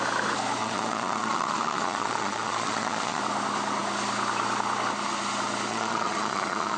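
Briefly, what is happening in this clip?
Rescue boats' engines running steadily under way, with water rushing along the hulls.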